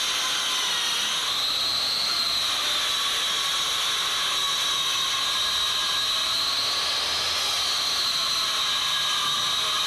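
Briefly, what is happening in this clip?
A steady, even hiss with faint high whistling tones that slowly waver up and down in pitch.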